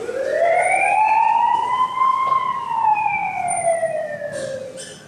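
A single siren-like wail that rises slowly in pitch for about two and a half seconds, then falls for about as long.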